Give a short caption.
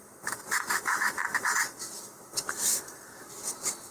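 Small hobby file scraping along the edge of a wooden rocket fin: a few single strokes.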